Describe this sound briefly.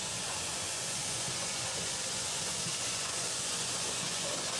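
Steam hissing from GWR 9400-class pannier tank locomotive No. 9466 as it moves along the line with its train, getting louder in steps as it draws nearer.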